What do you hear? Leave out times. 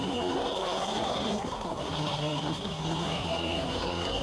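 Engine of a historic Ford Escort rally car heard from inside the cabin at stage pace, climbing in pitch again and again as it pulls through the gears, dropping back at each gear change.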